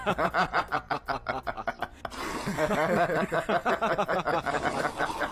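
Loud, drawn-out laughter in quick repeated 'ha-ha' pulses, turning into a denser stretch of laughing about two seconds in.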